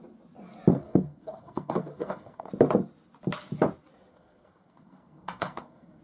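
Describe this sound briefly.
Small air rifle parts clicking and knocking as they are picked up and set down into a plastic tub.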